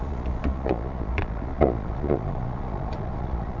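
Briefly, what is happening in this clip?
Scattered light knocks and clicks of tools and parts being handled on a car.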